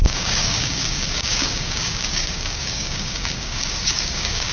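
Sausages sizzling in a skillet: a steady hiss with a few small pops.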